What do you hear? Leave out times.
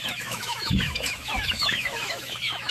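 A flock of young chickens and turkey poults peeping and clucking, many high chirps overlapping the whole time.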